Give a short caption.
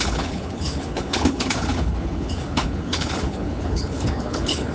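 Ship-to-shore container crane heard from the operator's cab as the trolley runs out over the ship and the hoist lowers the spreader down into the hatch.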